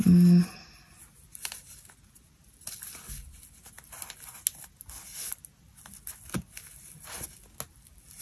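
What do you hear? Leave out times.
Paper rustling and crinkling as scrap-paper pieces are pressed and smoothed down by hand on a book page, with scattered light crackles.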